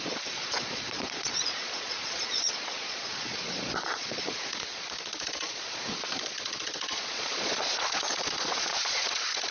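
Impact driver driving screws into slab-wood boards: several short bursts of rapid rattling hammering, each under a second long, with pauses between.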